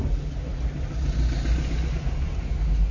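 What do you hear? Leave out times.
Car interior road noise.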